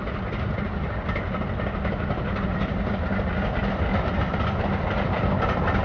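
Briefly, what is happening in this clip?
LMS Stanier Class 5 4-6-0 steam locomotive hauling a train of carriages past, with the carriage wheels clattering over the rails.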